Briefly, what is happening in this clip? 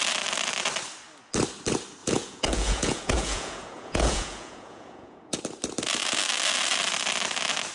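Miracle 'Never Say Die' consumer fireworks cake firing shot after shot.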